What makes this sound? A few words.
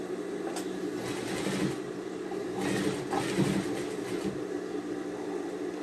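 sewing machine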